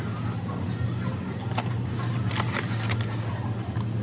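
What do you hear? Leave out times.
Wire mesh being set into a cardboard mold: a few light taps over a steady low hum.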